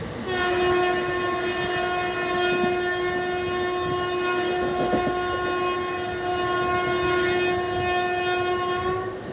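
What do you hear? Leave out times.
Train horn.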